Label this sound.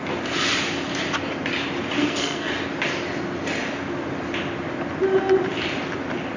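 utensils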